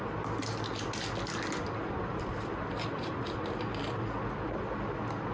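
Plastic drink bottle being handled, giving a run of sharp crackling clicks, then its plastic screw cap twisted open with a second cluster of small clicks.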